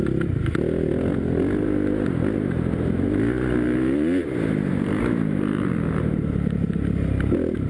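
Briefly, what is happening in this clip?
Motocross dirt bike engine revving up and down over and over as the rider works the throttle and shifts, heard from a helmet-mounted camera.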